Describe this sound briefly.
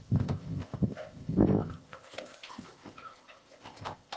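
A house door being worked as someone slips inside quietly.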